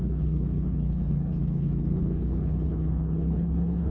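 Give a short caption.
Polaris RZR side-by-side's engine running at low revs at low road speed, its pitch falling and rising gently with the throttle.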